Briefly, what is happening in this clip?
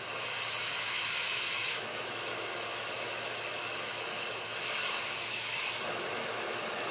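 Oxy-acetylene cutting torch hissing steadily while it cuts into a steel truck frame rail.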